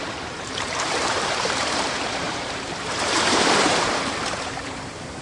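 Sea waves washing onto a beach, a steady rushing surf that swells twice.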